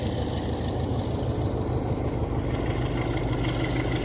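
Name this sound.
diesel locomotive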